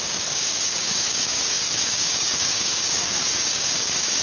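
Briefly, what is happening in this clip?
A compressed-air nozzle at about 7 bar blasts a hand-held ball bearing, spinning it at very high speed: a loud, steady hiss with a high whine, sounding like a jet engine.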